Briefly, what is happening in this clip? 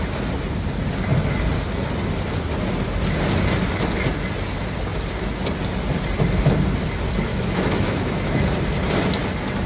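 Heavy rain pouring steadily, with scattered sharp taps of drops and a low rumble underneath.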